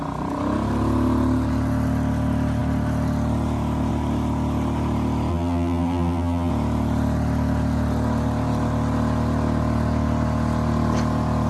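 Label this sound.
outboard motor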